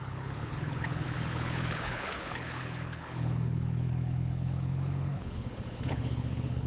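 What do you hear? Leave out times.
Motor vehicle engine running steadily at road speed.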